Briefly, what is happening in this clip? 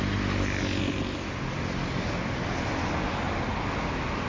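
Steady traffic noise from a busy multi-lane city avenue.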